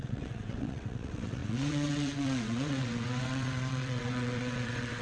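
Dirt bike engine running at a low rumble, then revved up about one and a half seconds in and held at a steady pitch with a brief dip, cutting back near the end.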